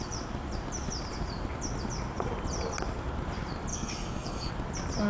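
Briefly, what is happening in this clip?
A small bird chirping over and over in the background: quick high falling notes in twos and threes.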